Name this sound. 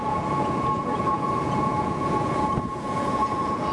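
siren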